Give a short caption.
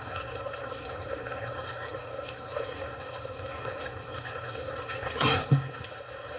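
Mutton yakhni stock being poured from a tilted steel pot into another pot, a faint steady trickle of liquid.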